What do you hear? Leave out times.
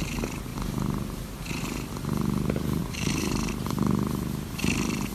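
A domestic cat purring softly and steadily while being stroked.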